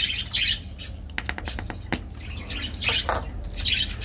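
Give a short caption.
Plastic candy wrappers crinkling and rustling as they are handled, in irregular bursts.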